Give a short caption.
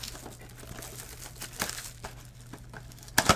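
Cellophane box wrap and foil trading-card packs crinkling and tearing as hobby boxes of 2019 Donruss Optic are opened and the packs pulled out and stacked, in irregular bursts with sharp clicks.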